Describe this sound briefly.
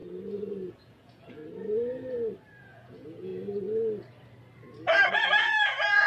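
Pigeons cooing.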